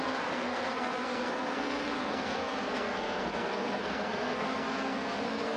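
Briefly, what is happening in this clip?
A field of dirt-track race cars running laps together, many engines overlapping and rising and falling in pitch as the cars come through the turns and down the straights.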